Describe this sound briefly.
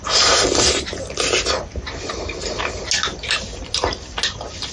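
Close-miked eating by hand: chewing and wet mouth clicks from a mouthful of rice and fish curry.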